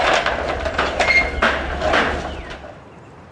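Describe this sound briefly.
Metal roller shutter door rattling as it is rolled up.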